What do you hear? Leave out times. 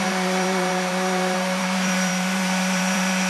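Orbital sander with 400-grit paper running at a steady pitch, sanding down paint runs filled with polyester glazing putty.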